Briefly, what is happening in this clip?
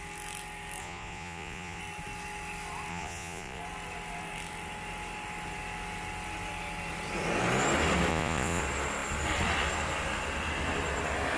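Large multirotor spraying drone with its propellers spinning on the ground and a steady hum.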